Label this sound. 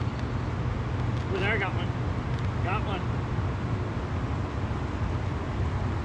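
motor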